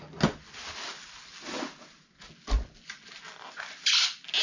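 Plastic packaging and bubble wrap crinkling and rustling in the hands as a small item is unwrapped, in irregular bursts with the loudest crinkles about three and a half seconds in, and a soft thump about two and a half seconds in.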